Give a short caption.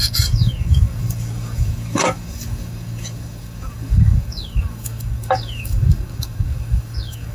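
Metal parts of a thresher's bearing assembly being handled by hand: scattered sharp clicks, clinks and knocks of a ball bearing and its square flange housing, with a few short scraping sounds. A faint steady low hum runs underneath.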